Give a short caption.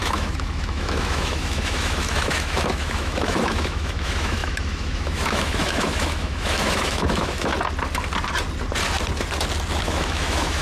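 Steady low rumble of a running vehicle, with irregular clattering and sharp knocks scattered throughout.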